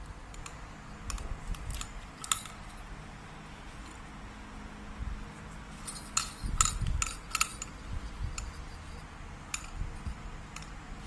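Puppy nosing and pawing a tumbler-style treat-dispenser toy: scattered sharp clicks and jingles from its small bell, with the treats rattling inside as it rocks and rolls. The clicks bunch together about six seconds in and again near the end.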